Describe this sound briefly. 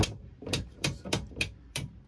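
Hammer striking a nipped-off 16-penny nail used as a punch, driving a hinge pin out of a boat port light's frame.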